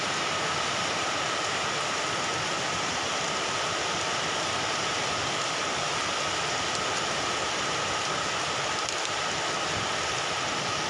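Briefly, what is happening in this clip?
Heavy rain pouring steadily onto wet concrete and puddles: a dense, even hiss of downpour.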